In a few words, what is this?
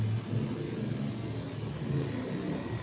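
hair clippers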